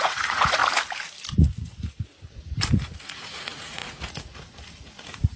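Water sloshing and splashing as a hand scoops in shallow water for about two seconds, then a few dull knocks and a sharp click from handling.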